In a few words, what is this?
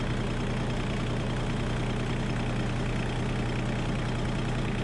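diesel engine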